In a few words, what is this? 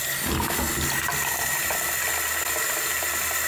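faucet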